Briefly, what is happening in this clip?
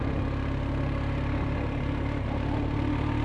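ATV (quad bike) engine running steadily at cruising speed, with wind noise on the microphone.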